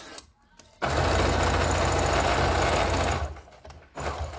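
Electric household sewing machine stitching bias binding onto a clear plastic pocket. It starts about a second in, runs steadily for a little over two seconds, stops, then runs again briefly near the end.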